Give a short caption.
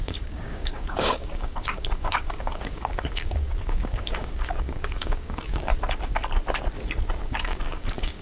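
A person chewing mouthfuls of dal khichdi eaten by hand, with wet mouth smacks and a steady run of small clicks.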